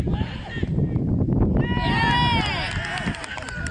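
Players' voices shouting on a football pitch, rising to loud, high-pitched shouts about halfway through as the ball goes into the net, over a heavy low rumble of wind on the microphone.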